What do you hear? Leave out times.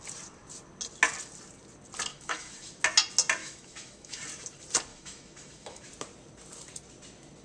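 Hand mixing seasoned round steaks in a stainless steel bowl.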